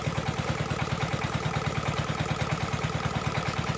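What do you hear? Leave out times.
Engine of the well-drilling rig running steadily, with a fast, even beat.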